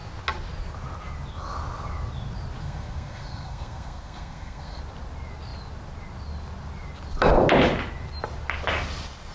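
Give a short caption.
A billiards shot: after a long quiet aim.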